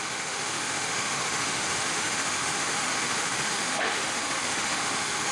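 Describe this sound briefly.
Wood-Mizer LT15 bandsaw sawmill cutting through a white oak log: the blade in the wood gives a steady, loud high hiss over the running engine.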